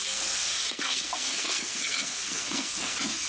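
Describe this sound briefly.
Chicken and masala sizzling in a large aluminium pot while a metal spatula stirs and scrapes against the pot, with scattered short metallic clicks.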